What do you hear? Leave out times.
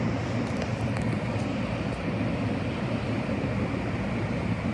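NJ Transit multilevel commuter train standing at the platform with a steady, low rumble and hum of its running equipment.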